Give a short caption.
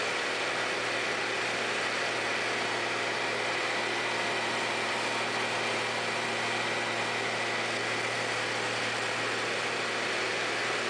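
Single-engine Cessna floatplane's piston engine and propeller droning steadily as it climbs after takeoff, heard from inside the cabin.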